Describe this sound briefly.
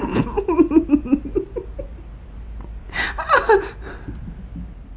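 A woman laughing in two bouts.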